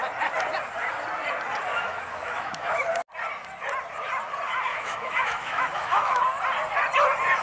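A pack of hunting dogs barking and yelping all at once, a dense overlapping chorus of high yips and barks. The sound drops out for an instant a little before halfway.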